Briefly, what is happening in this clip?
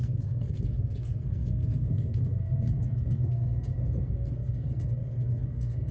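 JR Central N700S Shinkansen car interior: the steady low rumble of the running train, with a faint motor whine slowly rising in pitch as the train gathers speed.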